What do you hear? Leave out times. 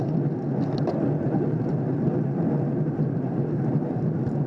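Steady wind and road noise picked up by a rider-mounted camera riding in a pack of road cyclists.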